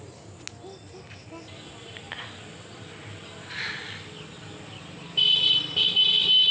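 A horn honks in a few quick blasts lasting about a second and a half, starting about five seconds in, over a faint steady background.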